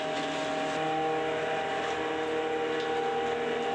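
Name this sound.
chip crusher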